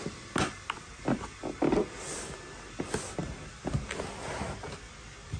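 Hands handling hard objects: a run of irregular clicks, knocks and rustles, with the sharpest click about half a second in.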